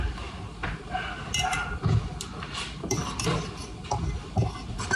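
Fork stirring cake batter in a ceramic mixing bowl: faint, irregular clicks and taps of the fork against the bowl.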